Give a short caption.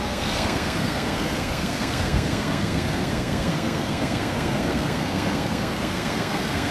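Ocean surf breaking and washing up a sandy beach.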